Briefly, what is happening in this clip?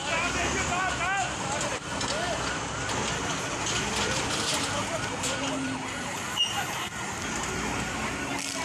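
Samsung excavator demolishing shop structures: its diesel engine runs under repeated crashes and clatter of metal sheets and debris. Raised voices of an onlooking crowd are mixed in.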